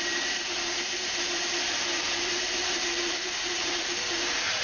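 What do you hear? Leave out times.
Homemade electric band sawmill running and sawing a Torrey pine log: a steady motor-and-blade whine over the hiss of the cut.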